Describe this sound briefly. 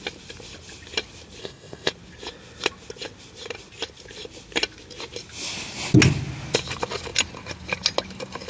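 Handling noise of hands working on an engine's distributor cap and plug wires while the phone filming it is moved: scattered small clicks and taps.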